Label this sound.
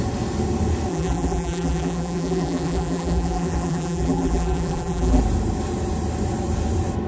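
airbrush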